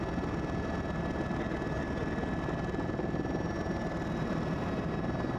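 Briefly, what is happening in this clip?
Steady engine noise heard from inside a small aircraft's cabin in flight, unbroken and loud, with a few faint steady whining tones over it.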